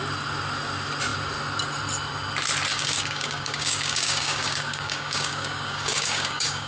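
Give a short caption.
Noodles boiling in water in a stainless steel pot, over a steady low hum.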